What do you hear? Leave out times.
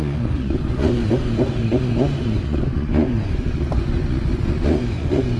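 Motorcycle engine running with its throttle blipped over and over: more than a dozen short revs, each jumping up sharply and falling away, over a steady low engine note.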